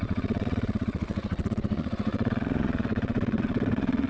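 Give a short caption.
KTM 690's single-cylinder engine running under load on a trail ride, its revs wavering up and down as the throttle opens and closes.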